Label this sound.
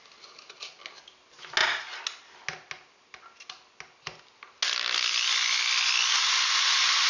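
electric drill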